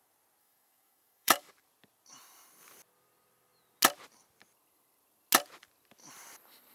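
Compound bow shots: three sharp snaps of the string and limbs at release, the first about a second in, each trailed by a few small clicks. Softer rustling near the end.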